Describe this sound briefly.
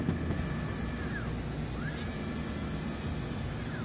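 Siemens 1FK7 servo motor running unloaded in a test cycle.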